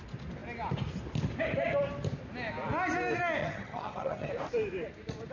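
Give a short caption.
Players' voices calling out on a five-a-side pitch, mixed with the occasional dull thud of a football being kicked.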